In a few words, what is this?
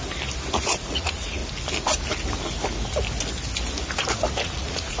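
piglet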